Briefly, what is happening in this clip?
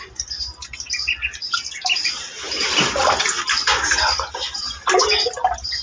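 Ducklings peeping repeatedly as they paddle and splash at the surface of a water-filled glass fish tank.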